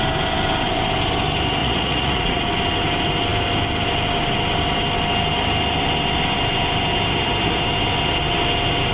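CW6163B engine lathe running steadily while turning a steel shaft, a constant mechanical hum with a steady whine from the headstock gearing and no change in speed.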